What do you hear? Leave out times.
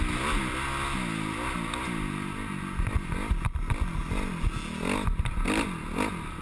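Honda CRF250R's single-cylinder four-stroke engine revving up and down continually as the dirt bike is ridden hard, with clatter and knocks as it goes over bumps.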